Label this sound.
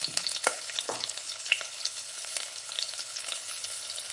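frying food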